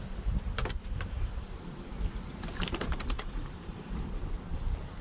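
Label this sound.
wind and water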